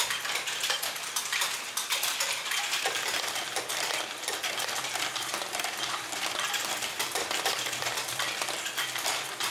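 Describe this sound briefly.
LEGO Great Ball Contraption modules running: a continuous clatter of small plastic balls rolling and dropping through the modules, mixed with the rattle of LEGO gears and mechanisms.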